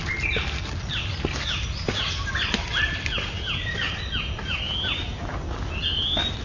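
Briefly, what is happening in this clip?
Forest birds singing: a quick run of chirps.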